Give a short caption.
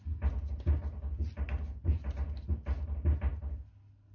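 Wet hands patting and pressing spiced mashed potato into a patty.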